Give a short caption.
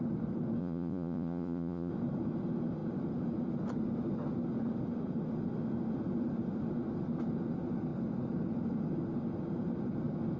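Steady low roar inside the cabin of a British Airways Airbus A380-841 in flight: airflow over the fuselage mixed with the hum of its Rolls-Royce Trent 970 engines, heard at a window seat over the wing.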